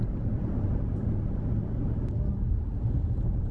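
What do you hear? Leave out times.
Steady low rumble of a car driving, road and engine noise heard from inside the car, with a couple of faint ticks.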